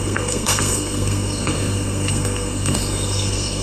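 A few light, separate clicks and taps, the sharpest about a second in, over a faint steady low hum.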